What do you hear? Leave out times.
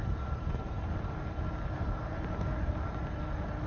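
Steady low rumble of wind on the microphone and fat tyres rolling on pavement as a 750 W rear-hub e-bike climbs a steep hill under motor assist, with a thin, steady high whine running underneath.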